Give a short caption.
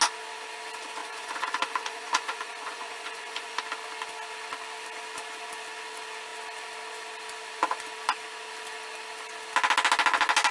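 Hands working a glued-up wooden stave urn on a workbench: scattered light knocks and clicks.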